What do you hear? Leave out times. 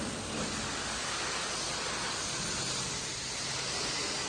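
High-pressure car wash wand spraying water onto a car's bodywork: a steady hiss of spray that shifts in tone now and then as the jet moves over the panels.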